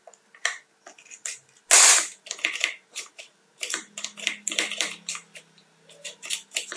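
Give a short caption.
Small clicks and taps of plastic and metal chainsaw parts being fitted by hand during reassembly of the carburetor throttle linkage and handle.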